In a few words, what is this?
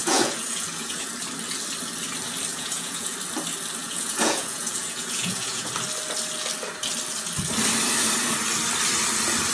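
water tap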